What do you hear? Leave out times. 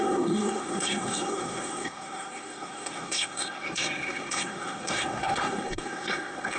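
Wheat-flour gulab jamun dough balls deep-frying in hot oil in a wok.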